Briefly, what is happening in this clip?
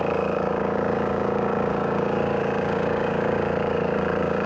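A wooden fishing boat's engine running steadily under way: a loud, even, unbroken drone.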